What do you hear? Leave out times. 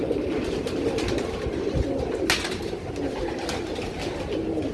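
Pigeons cooing continuously in a loft, a steady low warble. A few sharp clicks sound over it.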